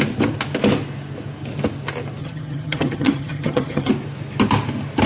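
Electric countertop blender running on chunks of cooked tomato and onion: a steady low motor hum with irregular knocks and clatter.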